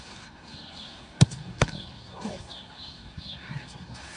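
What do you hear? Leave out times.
Sharp thumps of a football being struck or caught in goalkeeper gloves.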